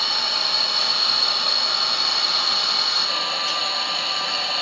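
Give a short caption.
Hand-held gas torch burning steadily on copper air-conditioner refrigerant tubing: a continuous hiss with a faint steady whine in it, heating a pipe joint to braze a refrigerant leak.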